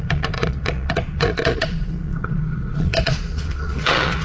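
Irregular light clicks and metallic taps of parts and tools being handled, in quick clusters, with a louder knock about four seconds in, over a steady low hum.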